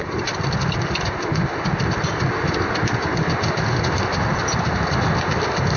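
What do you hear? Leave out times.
A gaited horse's hoofbeats on frozen, rutted dirt as it moves in a smooth, even gait under a rider, an even rhythmic beat that keeps going throughout.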